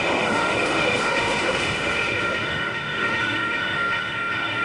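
Metra bilevel commuter cars rolling past with wheel clatter on the rails, the rumble easing after the middle as the last car goes by. Over it a grade-crossing warning bell rings steadily in rapid, even strokes.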